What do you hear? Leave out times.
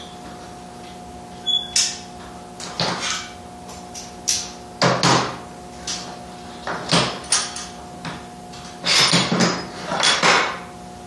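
MIG welder laying short tack welds on a steel frame.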